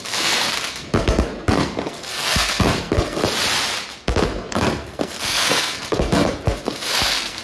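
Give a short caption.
Consumer fireworks going off in rapid strings of bangs and crackles.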